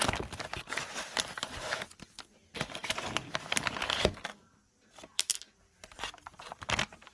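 Clear plastic bag crinkling in two long stretches as hands open it and pull out a small all-metal model air compressor, then scattered sharp clicks and knocks as the model is handled and set down on a cutting mat.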